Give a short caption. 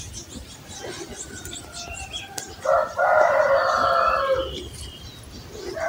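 A rooster crowing faintly.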